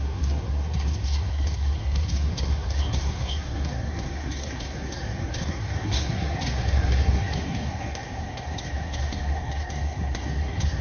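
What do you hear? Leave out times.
GE AC44i diesel-electric locomotives rolling slowly past while switching freight wagons. The diesel engines give a low, throbbing rumble, with many short clicks from the wheels on the rails.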